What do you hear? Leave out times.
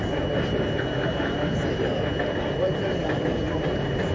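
R42 subway train running along elevated track: a steady rumble of wheels on the rails, with a constant high whine above it.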